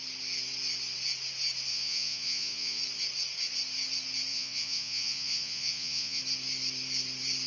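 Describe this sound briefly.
Cicadas singing in pine trees: a dense, steady, finely pulsing chorus, with a faint low hum underneath.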